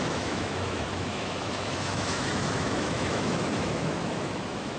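Sea surf: a steady rush of waves washing on the shore, with some wind on the microphone and a faint low hum underneath.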